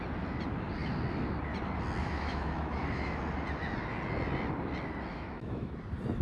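A crow cawing again and again over a steady rumble of road traffic. Near the end the calls stop and the background changes.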